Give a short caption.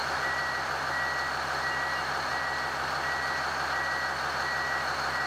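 A heavy vehicle's reversing alarm giving a steady repeated high beep over a large diesel engine running steadily.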